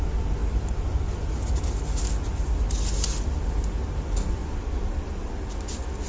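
Soft brief swishes of yarn being drawn through crocheted stitches with a yarn needle while a bag panel is sewn to its base, three of them, over a steady low hum.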